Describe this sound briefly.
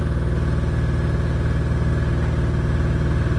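An engine or motor running steadily, making an even, unchanging drone.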